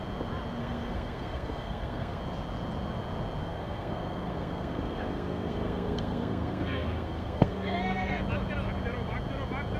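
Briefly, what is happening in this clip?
Players' distant shouts and chatter on a cricket field over a steady background hiss and a constant high tone.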